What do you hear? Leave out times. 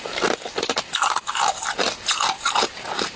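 Hard ice cubes being bitten and chewed: continuous loud crunching.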